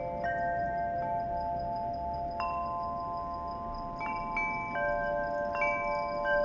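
Metal chimes struck at irregular intervals, several ringing tones sounding at once and each ringing on long after its strike.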